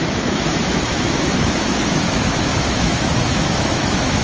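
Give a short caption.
Gorge stream rushing over rocks and pouring down a small waterfall into a pool: a steady, unbroken rush of water.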